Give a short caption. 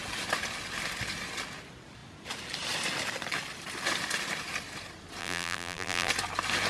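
Dry banana leaves crackling and rustling as they are gathered and piled by hand, in uneven spells with short lulls.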